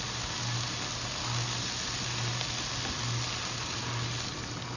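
Mushrooms sizzling in meat juices in an enameled cast-iron pan, a steady hiss that eases slightly near the end as cold heavy cream is poured in.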